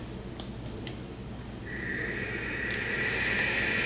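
Steam iron starting a steady hiss with a thin high whine about halfway in, growing slightly louder as it is pressed onto fusible hem tape on a knit sweater; a few faint clicks before it.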